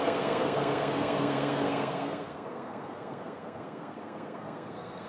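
E4 series Max double-deck Shinkansen running past: loud rolling rush with a steady hum. About two and a half seconds in it gives way to a quieter, even background hiss.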